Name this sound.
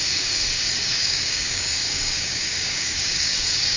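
spray gun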